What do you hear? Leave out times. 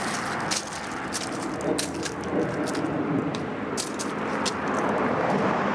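Footsteps crunching through dry fallen leaves: a continuous loud rustle broken by many irregular sharp crackles.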